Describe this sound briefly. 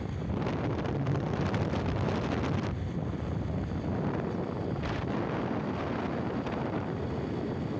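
Wind rushing over the microphone of a moving Bajaj Pulsar 150 motorcycle, rising and falling in gusts, with the bike's single-cylinder engine running under it.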